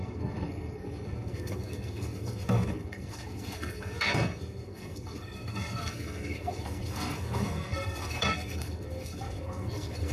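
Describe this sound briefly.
Dishes being washed by hand at a kitchen sink: tap water running steadily while plates clink and clatter against each other and the sink now and then.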